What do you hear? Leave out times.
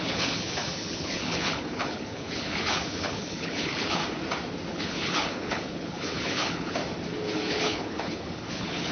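Automatic flat-bed die-cutting machine for corrugated cardboard running.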